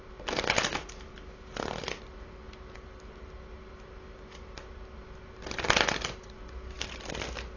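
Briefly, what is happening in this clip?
A tarot deck being shuffled by hand.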